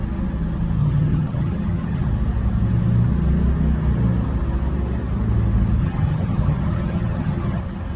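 Steady low background rumble, with a few faint light clicks as a thin wire is twisted around a battery cell's terminal.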